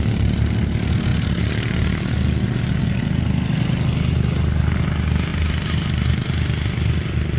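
Small engines of several racing lawn mowers running together on the track, a steady loud drone with a fast low pulsing.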